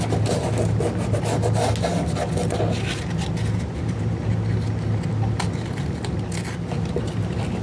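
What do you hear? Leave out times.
A piece of brown paper bag being handled and folded on a work surface.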